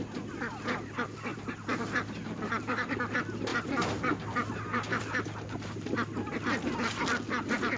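A flock of white broiler chickens calling in quick, repeated squawks and clucks.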